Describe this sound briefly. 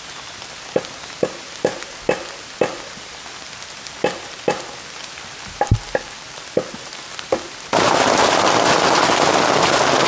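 Single raindrops dripping and plopping at irregular intervals.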